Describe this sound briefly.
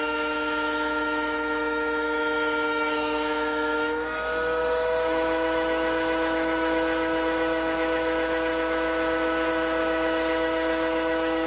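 DeWalt DW735 thickness planer with its original three-knife cutterhead running with a loud, high whine, mixed with a shop vacuum pulling chips from its dust port.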